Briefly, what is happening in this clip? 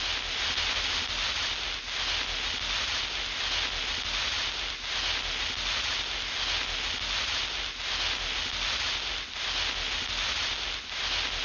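Steady crackling hiss with frequent small clicks over a low steady hum.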